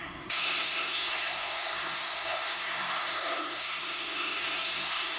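Angle grinder with a cutoff wheel cutting through a thin steel bar: a steady high whine with a hissing grind. It starts suddenly about half a second in.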